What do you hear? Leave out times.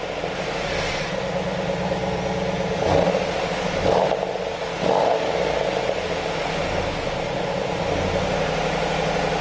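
1997 Chevrolet Camaro Z28's 5.7-litre LT1 V8 through its stock exhaust.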